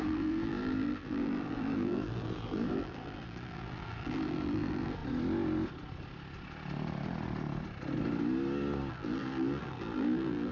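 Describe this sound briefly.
KTM enduro dirt bike engine revving up and down as it is ridden up rocky singletrack, heard close up from the bike itself, with the pitch rising and falling with the throttle.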